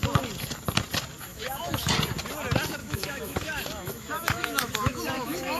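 A basketball bouncing on an asphalt court as players dribble, heard as many sharp knocks, with players' voices around it.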